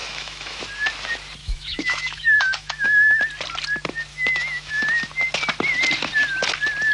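A person whistling a wavering tune, starting about half a second in and continuing with held, trilled notes, over scattered light clicks and knocks.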